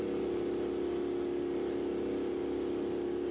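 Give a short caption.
The Rite 750 Earthquake tractor's Detroit Diesel 12V92 two-stroke V12 running steadily under way, heard from on the tractor.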